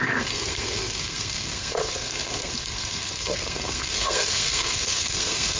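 Chopped onion sizzling in butter in a non-stick pan while a wooden spoon stirs it, with short knocks and scrapes of the spoon on the pan, one near the start and another about one and a half seconds in. The sizzle grows louder about three and a half seconds in.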